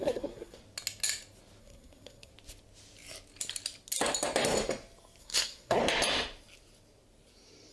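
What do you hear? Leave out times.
Pliers and black iron pipe fittings clinking and clanking on a workbench as fittings are unscrewed from an air-compressor pressure-switch manifold, in irregular knocks with a few longer scraping, grinding spells.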